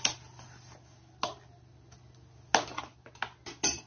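Scissors snipping through the paper label band around a rolled yoga mat: a sharp click near the start, another about one and a half seconds in, then a quick run of clicks and paper rustle near the end as the label comes free.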